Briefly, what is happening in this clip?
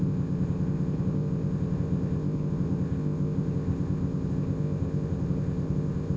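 Nissan Skyline R32's turbocharged RB25 inline-six engine idling through a freshly fitted 4-inch exhaust.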